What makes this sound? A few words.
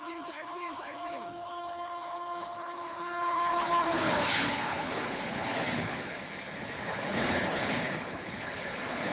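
train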